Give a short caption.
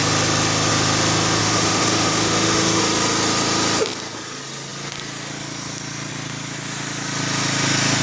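A 2009 Kawasaki KLX250S single-cylinder four-stroke engine with a 300 cc big bore kit running cold on choke right after its first start.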